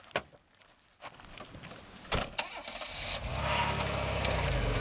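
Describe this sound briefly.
A car door clicks open and shuts with a thud.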